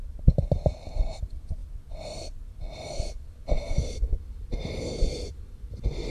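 Ear-cleaning ASMR: an ear pick is stroked and scraped inside the ear of a binaural microphone, giving a run of rasping swishes about once a second with short pauses between. There are a few soft clicks about half a second in.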